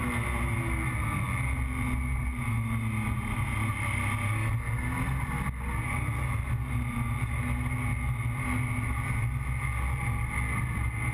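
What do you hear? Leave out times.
Vehicle engine running with a heavy, steady low rumble of tyre and wind noise.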